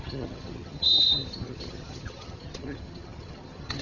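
Referee's whistle blown once, briefly, about a second in, authorising the serve; otherwise near silence, with a faint knock near the end.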